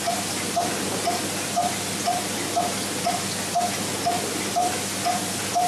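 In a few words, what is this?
ticking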